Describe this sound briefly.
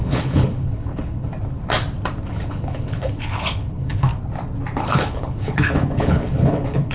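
Foil hockey card pack wrappers being torn open and crumpled, with the cards handled.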